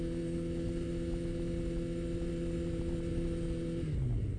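Motorcycle engine running at a steady note under wind rush, then the note drops in pitch about four seconds in.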